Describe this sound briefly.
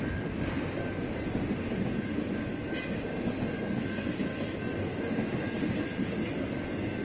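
BNSF freight train's cars rolling past steadily, the wheels rumbling and clicking over the rail joints, with a faint steady high ring from the wheels.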